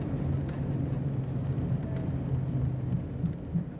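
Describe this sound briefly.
Cabin noise of an Airbus A321-231 landing: steady engine and airflow rumble with a low hum.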